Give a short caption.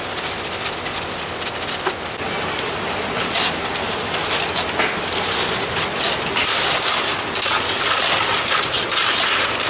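Copper winding wire being wound by hand onto coil formers on a hand-cranked coil winding machine: irregular soft rustling of the wire with scattered light clicks.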